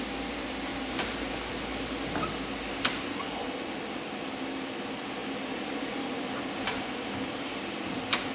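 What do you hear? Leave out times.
Miyano BNE-34S2 twin-turret CNC lathe running a machining cycle: a steady machine hum with a high spindle whine that steps to a new pitch a few times, with coolant spraying.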